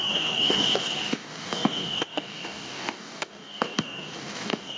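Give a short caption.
Fireworks exploding: an irregular run of sharp bangs and crackles from aerial shells, with a high whistling tone that comes and goes several times between them.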